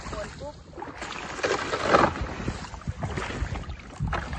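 Rubber waders wading and a bucket sloshing in shallow, icy water, the splashing coming in surges every couple of seconds, over a low rumble of wind on the microphone.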